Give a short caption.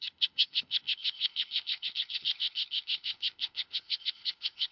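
Kingfisher (tengkek udang) chick calling nonstop.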